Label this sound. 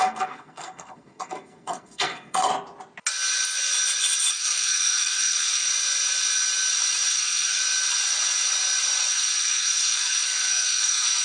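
lathe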